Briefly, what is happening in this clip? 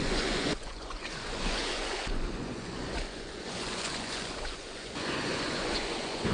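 Small ocean waves breaking and washing up a sandy beach, foam hissing as it spreads and drains, with wind rumbling on the microphone. The level and tone of the wash shift abruptly several times.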